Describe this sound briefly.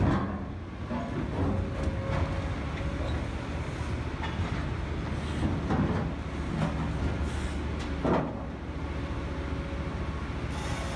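Excavator engine running steadily while a VTN CI13000 hydraulic scrap shear crushes and cuts a steel pipe. The metal creaks and squeals.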